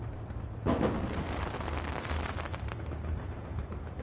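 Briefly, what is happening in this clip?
Aerial fireworks bursting overhead.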